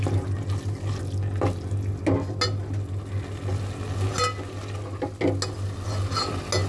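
Steel spoon scraping and knocking against a metal pot while stirring minced meat in green masala over high heat. Several sharp clinks come at irregular intervals over a faint sizzle and a steady low hum.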